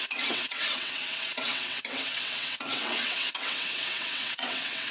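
Chopped onion, garlic, green chilli and tomato sizzling in hot oil in a kadai, with a steady hiss. A spatula stirring them scrapes and taps against the pan about every half second.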